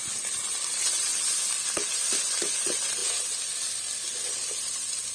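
Hot ghee sizzling steadily in a steel kadai as cooked rice is tipped in and stirred, with a few knocks and scrapes of a wooden spatula against the pan about two to three seconds in.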